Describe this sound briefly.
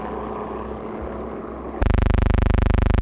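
Rumbling, noisy field ambience with a steady low hum.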